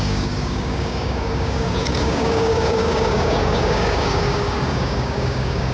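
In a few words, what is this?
engine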